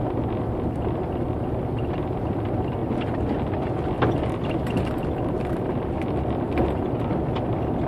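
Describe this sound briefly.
Steady road and engine noise of a car driving, heard inside the cabin, with a couple of light knocks from bumps in the road.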